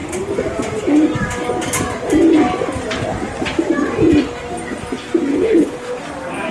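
Domestic pigeons cooing, short low coos repeating about once a second, with a few light knocks among them.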